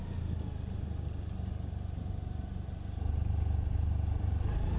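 Motorcycle running along a road, heard from the rider's own microphone: a steady low rumble of engine and road noise that gets louder about three seconds in.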